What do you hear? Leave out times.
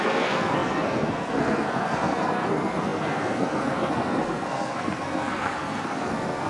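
Steady rushing beach ambience: wind on the microphone mixed with surf.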